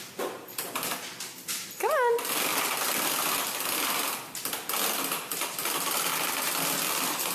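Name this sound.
baby walker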